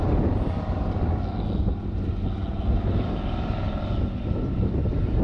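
Off-road race vehicle's engine running, a steady drone that fades about three and a half seconds in, over a heavy low rumble.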